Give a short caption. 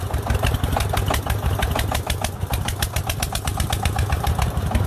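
Single-cylinder diesel engine of a công nông, a Vietnamese farm truck, chugging steadily at a fast, even beat as it hauls a load of broken bricks. It is heard close behind the truck.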